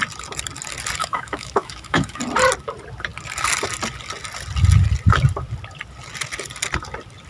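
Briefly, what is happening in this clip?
Water sloshing and trickling against a small outrigger fishing boat, with scattered knocks and clicks from gear being handled.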